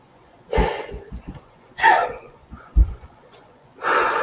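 A man breathing hard through his hands held over his mouth: a few short, sharp breaths, then a longer exhale near the end. He is fighting the burn of very spicy ramen.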